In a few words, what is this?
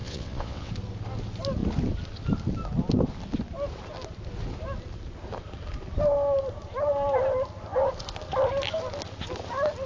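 beagle pack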